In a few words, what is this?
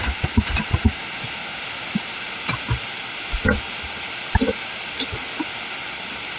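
keyboard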